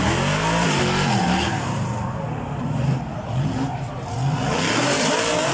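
Drift car's engine revving up and down again and again as it slides, with tyre screech near the start and again near the end.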